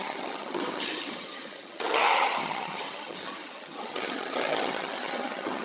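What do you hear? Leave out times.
Squash ball being struck by rackets and smacking off the court walls in a rally.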